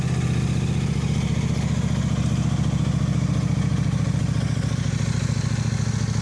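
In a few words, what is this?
motorcycle engine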